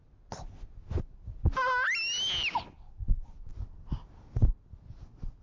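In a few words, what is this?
child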